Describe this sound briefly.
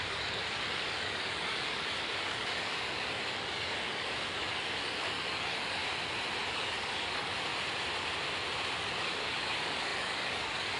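River water pouring over a low dam, a steady rushing whitewater roar.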